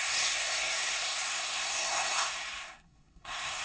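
Battery-powered Stihl chainsaw cutting into a log, scoring a line an inch and a half to two inches deep around it, with a steady motor whine under the noise of the cut. About three seconds in, the saw stops for a moment, then winds back up and cuts again.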